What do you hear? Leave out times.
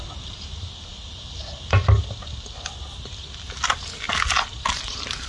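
Handling noise of a steel Simson AWO motorcycle fuel tank being turned around by its filler neck.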